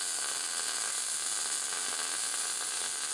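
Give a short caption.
MIG welding arc burning steadily while a vertical-down stack-of-dimes bead is laid on steel.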